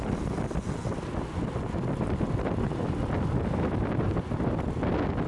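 Wind buffeting the microphone of a camera carried on a road bike riding at speed in a pack, a steady rough rumble with rapid flutter.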